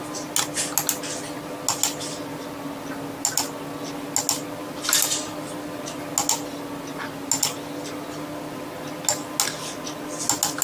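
Computer mouse clicking, mostly in quick pairs about once a second, over a faint steady hum.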